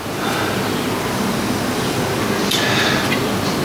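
Steady low workshop background noise with one light click a little after halfway, from a small steel square and scriber being handled against a plastic block on a steel bench.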